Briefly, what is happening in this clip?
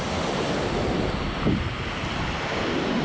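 Rushing water of a stream just below a waterfall, a loud, steady rush close to the microphone.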